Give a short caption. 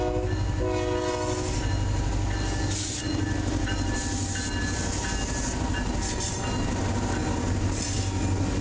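EMD GP38-3 diesel locomotive's air horn blowing for a grade crossing: a long blast, a short one and another long one, over the low rumble of its engine. As the locomotive passes, it gives two more short horn blasts, and freight cars follow with clicking and rattling wheels over the rail joints.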